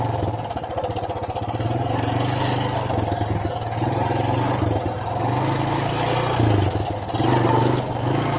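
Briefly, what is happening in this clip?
Suzuki LT160 Quad Runner ATV's single-cylinder four-stroke engine running, on its first ride after three years with a freshly adjusted carburettor.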